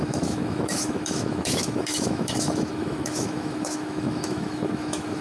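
Metal spatula scraping and clinking against a metal cooking pan as curry is pushed out of it into a ceramic bowl: an irregular run of short scrapes and clinks, about two or three a second, over a steady low hum.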